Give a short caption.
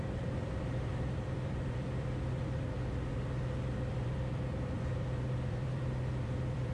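Cessna 180's Continental O-470 six-cylinder engine and propeller droning steadily in flight, heard inside the cabin.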